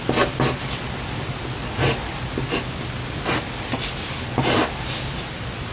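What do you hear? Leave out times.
Pencil scratching on paper in quick, irregular sketching strokes.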